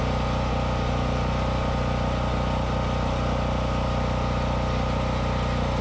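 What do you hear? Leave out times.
An engine running steadily at idle: a constant low drone with an even pulse.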